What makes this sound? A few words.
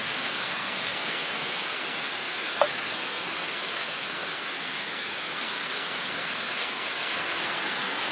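ambient noise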